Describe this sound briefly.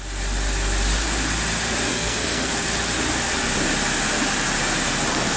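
BMW X3 F25 drivetrain running in gear on a lift with the wheels spinning.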